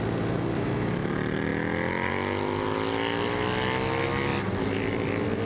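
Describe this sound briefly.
Motorcycle engine running under load at road speed over rushing wind noise.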